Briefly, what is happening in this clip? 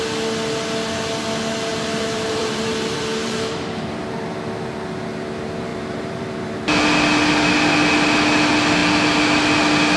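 Steady mechanical hum and hiss of hangar machinery, with low steady tones underneath.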